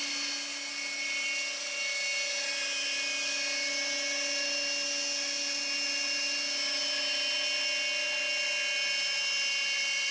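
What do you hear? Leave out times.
A CNC-driven trim router running at high speed, its bit cutting fibreboard, with a vacuum drawing air through the dust shoe hose: a steady high whine throughout.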